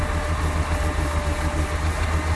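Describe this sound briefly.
Jet ski engine running steadily, a deep hum with a fainter whine above it that wavers slightly, as it powers a flyboard through its water hose.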